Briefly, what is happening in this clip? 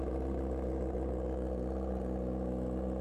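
Kawasaki ZX-10R's inline-four engine idling steadily through a loud SC-Project aftermarket exhaust, soon after a cold start.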